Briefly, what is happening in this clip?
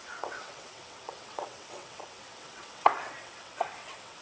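Kitchen knife dicing a tomato on a wooden cutting board.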